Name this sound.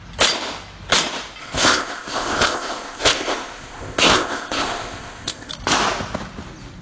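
gunshot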